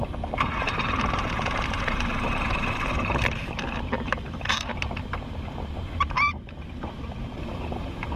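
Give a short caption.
Steady rush of air streaming past the open cockpit of a Cumulus ultralight motorglider gliding down with its Kawasaki 440 engine shut off, with occasional short knocks of buffeting.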